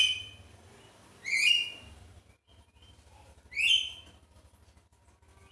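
Javan myna giving three loud, short rising calls about two seconds apart, then falling quiet for the last couple of seconds. A faint steady low hum runs underneath.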